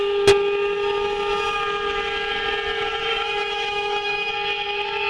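Steam locomotive whistle blowing one long, steady call of several tones at once. A single sharp crack sounds near the start.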